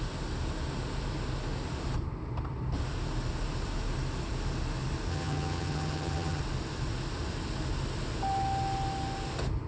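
Electric motor of a Jeep Cherokee's panoramic sunroof shade running as the roller blind retracts, heard as a steady hum inside the car cabin.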